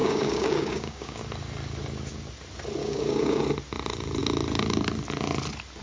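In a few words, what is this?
cat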